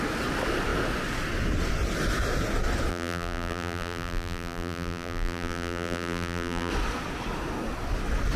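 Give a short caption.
Waves washing onto a beach.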